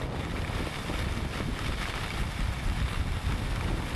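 Wind buffeting the microphone of a camera carried by a skier moving fast downhill, a steady rushing rumble, with the hiss of skis running over groomed snow.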